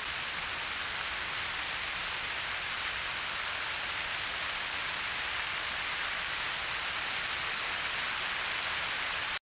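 Steady rain falling, an even constant hiss that cuts off abruptly just before the end.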